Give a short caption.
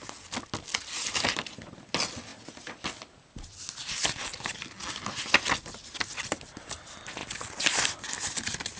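Folded paper posters being handled, unfolded and laid down: paper rustling and crinkling in a run of crackles.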